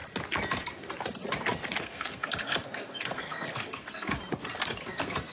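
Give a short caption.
Many irregular, overlapping knocks and clicks mixed with short metallic pings, dense throughout.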